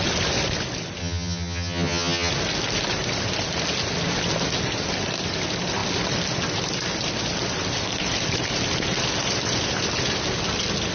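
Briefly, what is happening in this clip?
Steady rain falling, with close raindrop ticks, and a Blue Bay Shepherd chewing on a large whole raw fish.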